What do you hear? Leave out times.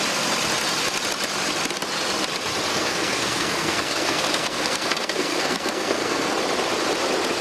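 Live-steam Shay locomotive running along the track: a steady mechanical running noise with scattered clicks.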